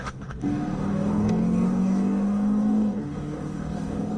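Turbocharged Ford Mustang V8 accelerating hard, heard from inside the cabin: a loud, steady engine note that climbs slightly for about two and a half seconds, then drops as the throttle is lifted about two and a half seconds in.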